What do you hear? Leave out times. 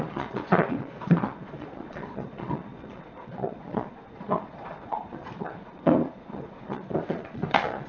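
Basset Artésien Normand dogs gnawing and crunching on raw bones, with irregular cracks and clicks of teeth on bone.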